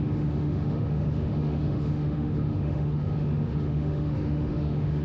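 Airbus A320 jet engines and rushing air heard from inside the cabin during the climb after takeoff: a steady, loud drone with a low hum and a thin, steady whine above it.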